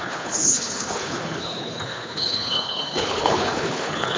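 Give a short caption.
Table tennis balls clicking and pinging off tables and bats around a large sports hall, over a steady room background.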